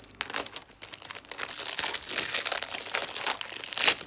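Packaging on a bundle of embroidery thread rustling and crinkling as it is pulled and torn open by hand, in a dense run of irregular crackles that grows busier about a second in.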